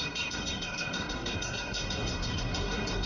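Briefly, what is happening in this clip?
A Federal Signal mechanical railroad crossing bell ringing rapidly and steadily.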